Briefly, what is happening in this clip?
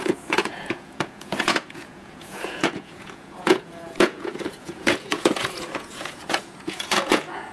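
Clear plastic VHS clamshell cases being handled, opened and snapped shut: many short sharp plastic clicks and snaps at irregular intervals.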